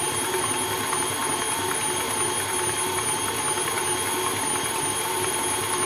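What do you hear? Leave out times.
KitchenAid Artisan stand mixer switching on, its motor stepping up to a higher speed and running steadily as it beats eggs and sugar.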